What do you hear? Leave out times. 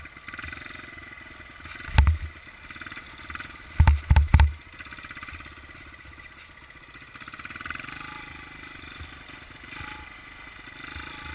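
Honda CRF100F's small air-cooled single-cylinder four-stroke engine running steadily as the dirt bike rides along. Several sharp low thumps break through.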